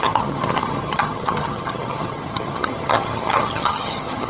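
Small screwdriver working a screw on the plastic battery cover under a toy remote-control dump truck, with plastic handling: irregular light clicks and ticks.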